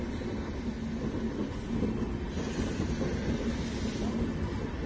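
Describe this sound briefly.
Indian Railways passenger coaches rolling past at close range as the train pulls out of the station: a steady rumble of wheels on the rails, with a few brief surges of hiss.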